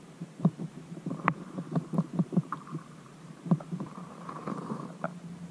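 Muffled, irregular knocks and low rumbling heard through a waterproof action-camera housing underwater, as a fishing line tugs at a snagged branch near the camera. A faint hiss comes in about halfway.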